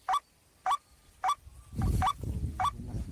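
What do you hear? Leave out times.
White-breasted waterhen (ruak-ruak) calls.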